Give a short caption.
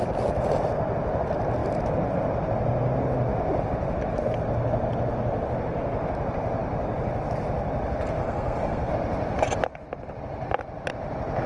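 Honda CBR300R's single-cylinder engine running steadily at idle and low speed, heard through a helmet camera.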